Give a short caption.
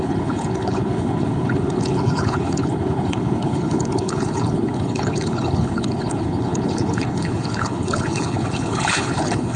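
Water splashing and dripping as a cast net is rinsed and lifted in shallow river water, over a steady low background rumble.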